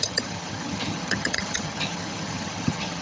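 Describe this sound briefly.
Typing on a computer keyboard: short, irregular runs of key clicks with pauses between them.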